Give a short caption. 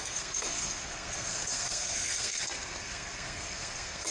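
A steel spoon stirring chicken pieces in a clay pot, with short scrapes and clinks against the pot wall in several separate strokes, over a steady background noise.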